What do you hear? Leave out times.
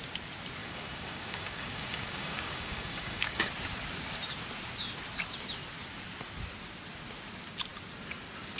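Metal spoon stirring and scraping chicken curry in a steel kadhai.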